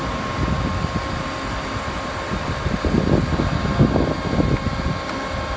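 Steady mechanical hum with a fixed tone from a prototype LNG tank container unloading rig running on test. From about three seconds in, irregular low rumbles and thumps come and go over it.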